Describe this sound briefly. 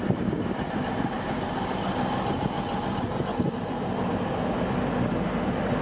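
TransPennine Express Class 185 diesel multiple unit running alongside the platform.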